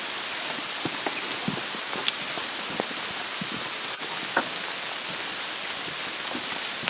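Steady rain falling on a wet wooden boardwalk: an even hiss with scattered sharp hits of single drops.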